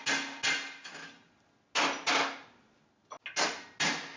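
Hammer striking a steel punch to drive drilled-out rivets from the sections of a sickle-bar mower knife. About eight sharp metallic blows come in quick groups of two to four, some leaving a brief ring.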